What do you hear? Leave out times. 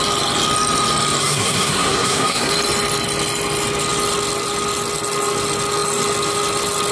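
Hankook Protec-9NC CNC lathe taking a heavy roughing cut on a large forged shaft, about 0.35 in deep at 0.020 in per revolution. The machine runs with a steady whine of several held tones over a continuous hiss from the cut.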